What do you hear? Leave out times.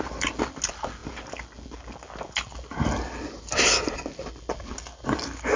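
Close-up chewing of crispy chicharon (fried crackling): irregular crisp crunches with quieter chewing between them.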